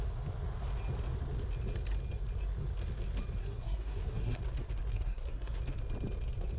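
Wind buffeting the microphone and road rumble from a moving bicycle: a steady, loud low rushing with scattered light ticks.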